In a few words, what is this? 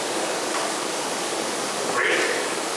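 voice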